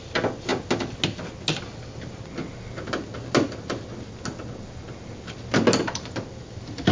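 Light, scattered clicks and ticks of a nut driver unthreading the screws that hold a refrigerator's evaporator access panel, with one sharper click near the end.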